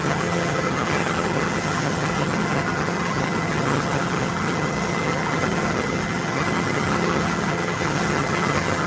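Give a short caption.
A passenger launch's engine running steadily, a constant low drone, over the rushing wash of water churned up in its wake. A thin steady high tone runs through it.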